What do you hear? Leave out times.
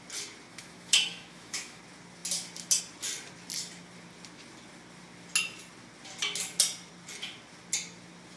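Half-inch wrench clinking and ratcheting against the steel hex nuts on the piston's mounting studs in short, irregular clusters of sharp metallic clicks, as the nuts are tightened in a star pattern.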